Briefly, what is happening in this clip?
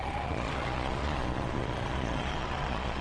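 Motorcycle riding along a busy road, heard from a camera on the bike.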